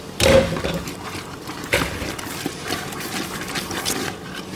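Wooden spatula stirring caramel deglazed with cream in a large stainless steel pot, with a loud ringing knock against the pot about half a second in and a lighter knock at about two seconds.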